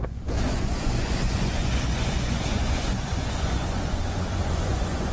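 Storm surf breaking against a rocky shore under strong wind that buffets the microphone, a steady heavy rushing with deep rumble. Briefly at the start, street noise on wet pavement before it.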